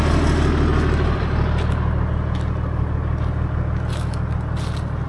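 Toyota LandCruiser 80 series four-wheel drive's engine running steadily while driving along a gravel dirt track, with tyres crunching and scraping over loose stones near the end.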